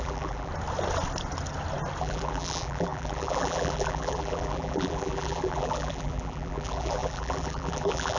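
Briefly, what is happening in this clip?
Canoe paddles dipping and pulling through river water, with irregular splashing and trickling from the strokes and the moving hull, and a few sharp knocks.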